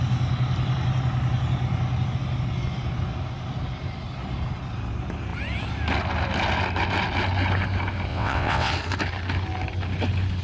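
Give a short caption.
A steady low rumble while a small electric radio-controlled warbird model flies its approach overhead.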